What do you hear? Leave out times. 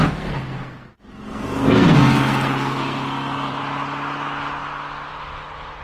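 2017 Porsche Panamera Turbo's twin-turbo four-litre V8 and tyres driving past.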